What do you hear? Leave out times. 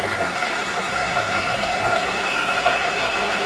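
Drilling machine spindle running as a twist drill cuts dry into a metal block with no cutting oil, a steady mechanical hum with a few held tones.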